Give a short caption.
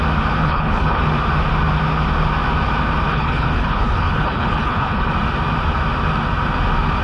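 Single-engine light aircraft's piston engine and propeller running steadily in flight, heard inside the cockpit as a constant loud drone with a rushing hiss.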